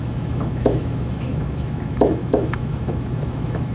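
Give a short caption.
Marker tip knocking and tapping against a whiteboard while digits are written.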